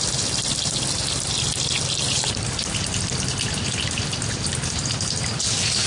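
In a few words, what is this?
running water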